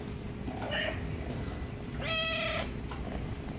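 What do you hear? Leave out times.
Tabby kitten meowing repeatedly.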